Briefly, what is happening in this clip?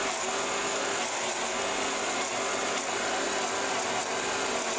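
Electric cone grinder running steadily, its rotating inner cone crushing peanuts into peanut butter: a dense, even machine noise with a steady hum.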